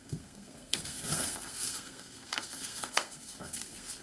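Sheets of white paper rustling and sliding against each other on a table as they are handled, with a glue stick rubbed across the paper and a few light clicks.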